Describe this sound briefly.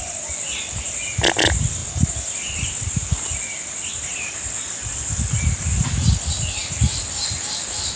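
Forest ambience.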